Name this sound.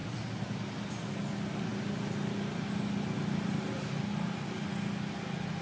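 vehicle engine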